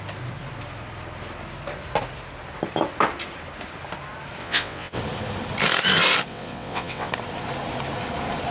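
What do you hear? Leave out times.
Cordless impact wrench on the bolts of a motorbike rear sprocket: the motor runs.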